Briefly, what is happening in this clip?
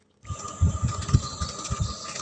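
Scissor blades chopping and mashing water-soaked egg-tray paper pulp in a cup: irregular soft, wet thumps and squelches.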